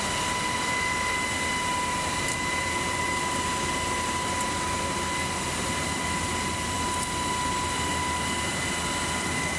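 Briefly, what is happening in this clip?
UH-60 Black Hawk helicopter heard from inside the cabin with the door open: a loud, steady drone with a high, unchanging whine over it.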